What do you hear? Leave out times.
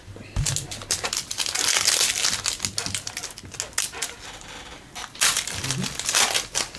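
Wrapper of a 2013 Panini Elite basketball card pack being torn open and crinkled by hand, in irregular bursts of crackling.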